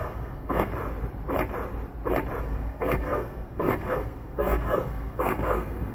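Medela Pump In Style Advanced breast pump running in its slower expression cycle: a regular suck-and-release rhythm a little over once a second, each stroke a short whoosh that falls in pitch.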